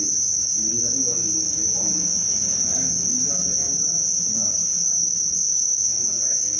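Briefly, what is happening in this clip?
Dense, continuous chorus of many farmed Thai black crickets chirping, a steady high-pitched ringing that never lets up, with faint voices talking underneath.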